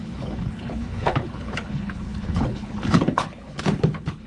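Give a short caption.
Fishing boat's engine running steadily, with many scattered knocks and clatters of gear and footsteps on the deck.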